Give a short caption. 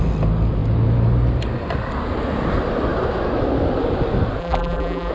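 Wind rushing over the microphone of a camera on a moving bicycle, with city car traffic passing alongside.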